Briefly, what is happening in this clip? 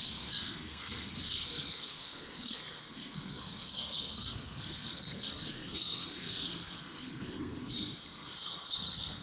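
Birds chirping busily throughout, a dense chorus of short repeated high chirps.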